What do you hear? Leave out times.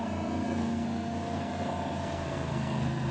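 Rescue airboat's engine and large air propeller running under way, a steady drone whose pitch shifts a couple of times as the throttle changes.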